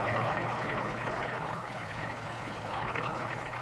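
Tracked armoured vehicles driving past, their engines running in a steady rumble with a constant low hum that starts suddenly.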